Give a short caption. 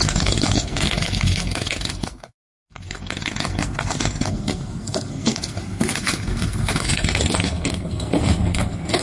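Butterfly wings fluttering.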